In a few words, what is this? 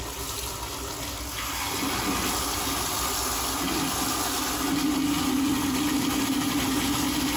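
water tap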